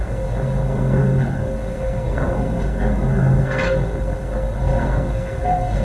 Rue de Mirepoix, Toulouse, France - metalic vibration 02
wind, scaffolding, metal moving structure
Captation : ZOOMh4n + AKG C411PP